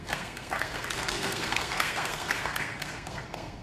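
Audience applauding, scattered hand claps that fill in after about a second and thin out near the end.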